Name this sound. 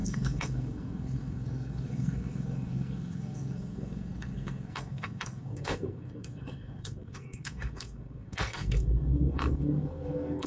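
hand tools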